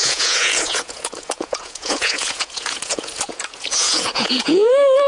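Close-up eating sounds: wet lip smacks, clicks and sucking slurps as someone sucks on a cooked chicken head and neck. Near the end a long drawn-out voiced exclamation that rises and then falls in pitch, lasting about a second and a half, louder than the eating.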